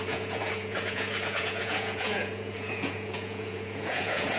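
Hand scraping of old caked grease and grime off a milling machine's cast-iron base: repeated irregular scratchy strokes, louder near the end, over a steady low electrical hum.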